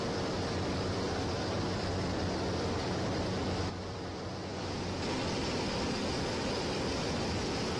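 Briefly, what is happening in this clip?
Cabin noise of a single-engine propeller aircraft in flight, heard from the cockpit.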